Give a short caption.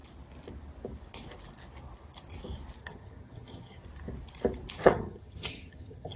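Silicone spatula stirring green pigment and liquid binder into a thick watercolour paste in a glass measuring jug.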